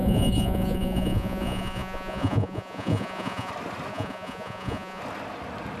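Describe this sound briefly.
Tractor diesel engine running, heard from inside the cab.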